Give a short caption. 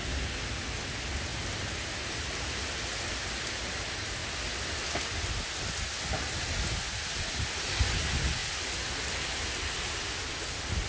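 Heavy rain pouring steadily.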